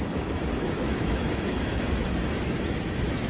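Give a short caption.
Freight train tank cars rolling past on a curve: a steady rumble and clatter of steel wheels on the rails.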